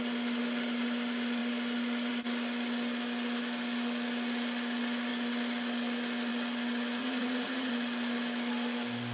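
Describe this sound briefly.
Metal lathe running steadily while machining an aluminum hex bar, with a steady motor and gear hum.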